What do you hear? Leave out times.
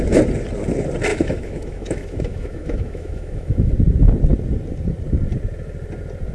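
Motorcycle riding over a rough gravel road.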